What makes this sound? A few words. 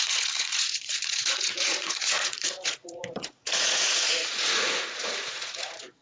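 card pack wrapper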